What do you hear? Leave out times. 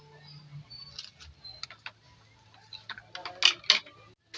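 A spoon clinking and scraping against a glass bowl as a wet mixture is stirred.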